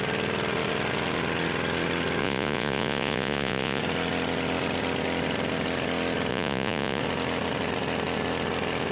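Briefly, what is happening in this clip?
Petrol engine of a 1930 Rosenbauer portable fire pump running.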